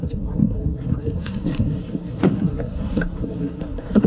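Wind and water noise on an open-water kayak, with two dull knocks, one about two and a half seconds in and a louder one near the end.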